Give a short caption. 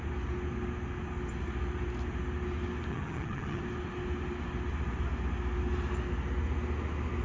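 Loram rail grinder train approaching along the track: a steady mechanical rumble with a low drone and a steady hum, growing louder as it comes closer.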